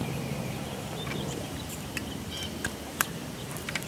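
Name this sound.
lead shot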